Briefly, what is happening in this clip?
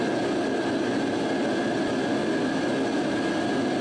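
Shop heater running: a steady, unchanging noise with a faint constant whine.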